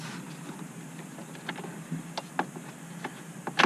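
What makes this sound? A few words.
dash trim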